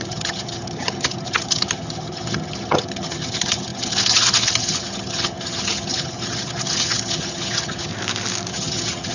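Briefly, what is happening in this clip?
Plastic bubble wrap being crinkled and torn at by hand to get a tightly wrapped package open: scattered sharp crackles.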